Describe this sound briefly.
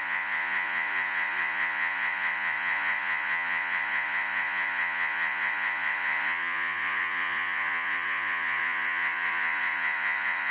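Radio-controlled model heavy-duty tractor truck running steadily, a continuous engine-like hum with a strong high whine.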